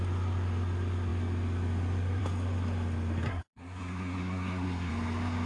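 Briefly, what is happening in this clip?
Amphibex amphibious ice-breaking excavator's engine running steadily with a low hum while its hydraulic arm works the bucket through the river ice.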